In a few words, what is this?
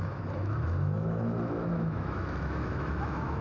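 motorcycle engine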